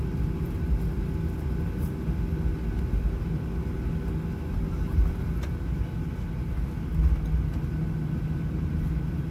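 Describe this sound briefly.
Cabin noise of a Boeing 737-900ER on the ground: its CFM56-7B engines running at idle under a steady low rumble, with a few faint steady tones on top.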